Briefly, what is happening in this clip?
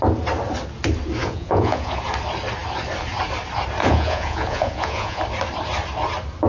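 A spatula stirring and scraping a thick mixture of reduced milk and milk powder around a nonstick frying pan, working the powder in so it blends without lumps. There is a steady rhythmic swishing, with a dozen or so short knocks as the spatula hits the pan.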